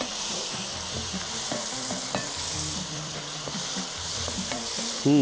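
Onions and tomatoes sizzling in a pot on the hob while a spoon stirs them, with a steady hiss and a few light scrapes and clicks, one sharper knock of the spoon on the pot about halfway through.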